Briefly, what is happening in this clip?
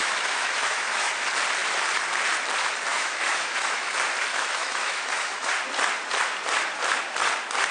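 Theatre audience applauding.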